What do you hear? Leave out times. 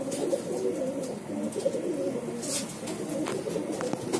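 Domestic pigeons cooing continuously in low, warbling rolls, with scattered sharp clicks.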